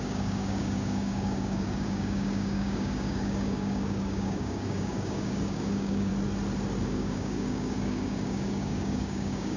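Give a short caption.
Compact street sweeper's engine and suction fan running at a constant speed: a loud, steady drone with an unchanging hum.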